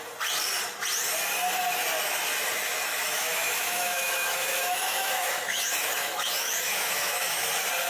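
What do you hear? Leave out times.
Electric motor of a 1/18-scale Team Associated RC18R RC car whining as it drifts, its pitch rising and falling over and over as the throttle is blipped, with short gaps when it is let off. Its tyres slide on the concrete floor.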